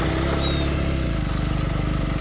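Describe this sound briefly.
BMW R1250GS boxer-twin motorcycle engine running under way, heard from the bike.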